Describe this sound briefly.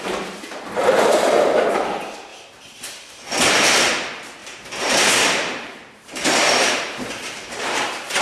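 Large workshop curtain dragged along its overhead rail by hand, in about five long swishes as it is pulled across in stages.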